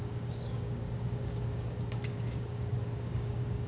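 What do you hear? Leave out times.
A steady low machine hum with a faint steady tone above it, unchanging throughout.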